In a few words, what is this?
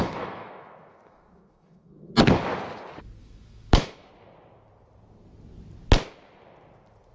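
gunshot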